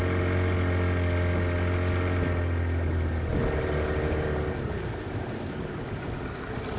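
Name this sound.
boat engine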